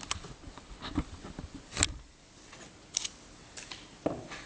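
Scattered light clicks and taps of small steel lathe parts being handled, with one sharper click about two seconds in.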